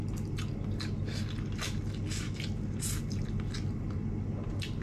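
A person chewing and crunching food close to the microphone: irregular short crunches over a steady low hum.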